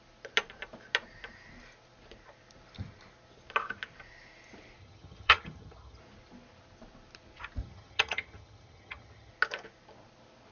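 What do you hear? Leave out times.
Plastic cups are set down, lifted and stacked on a wooden table, giving light knocks and clicks at irregular intervals.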